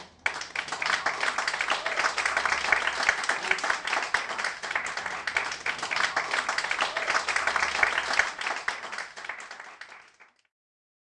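Audience applause, many hands clapping, starting abruptly about half a second in and stopping suddenly near the end.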